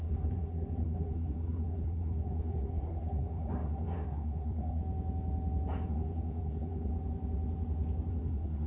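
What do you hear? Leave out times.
A steady low hum with a faint steady whine above it, and a few brief soft rustles of a puppy moving on a bed comforter.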